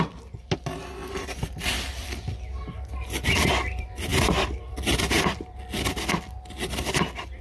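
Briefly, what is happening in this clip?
Knife chopping an onion finely.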